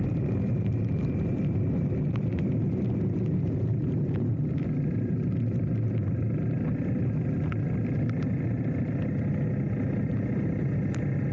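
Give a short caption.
Motorcycle running at a steady road speed, its engine drone mixed with wind and road noise, while riding through rain.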